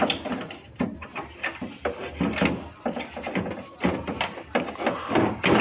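Black plastic blower wheel of a floor-mount air conditioner being handled into its housing: scattered light plastic knocks, clicks and rattles at an irregular pace, a sharper knock near the end.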